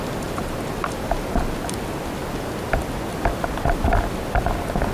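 Underwater ambience over a rocky seabed: a faint steady hiss with scattered sharp clicks and crackles, sparse at first and growing busier from about three seconds in.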